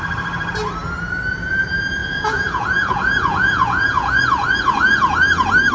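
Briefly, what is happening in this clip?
Emergency vehicle sirens.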